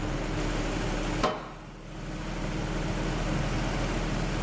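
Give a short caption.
Toyota Supra's 7M-GE 3.0-litre twin-cam inline-six starting up for the first time after an engine rebuild.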